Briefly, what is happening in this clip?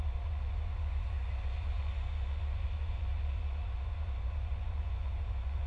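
Fire truck engine idling, a steady low rumble heard inside the cab.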